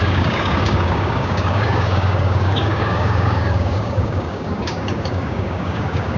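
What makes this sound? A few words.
traffic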